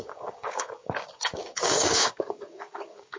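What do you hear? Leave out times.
Close-miked eating of ramen noodles.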